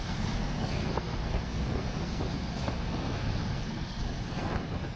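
Motorcycle riding along a road: steady, heavy low rumble of wind and road noise on the microphone, with the bike running underneath.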